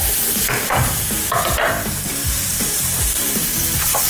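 Eggs frying in oil in a non-stick pan, with a steady sizzle. There are a few sharp knocks in the first two seconds, and the sizzle grows louder near the end as a fork stirs the mixture in the pan.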